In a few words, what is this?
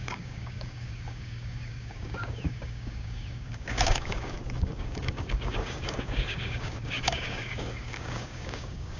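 fish strike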